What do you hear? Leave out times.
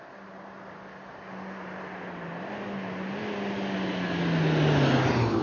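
A car driven hard up a winding road, its engine note rising and dipping several times as it accelerates towards the listener.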